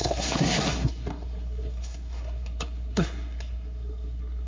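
A few scattered light clicks and taps over a low steady hum, with a brief rustle near the start.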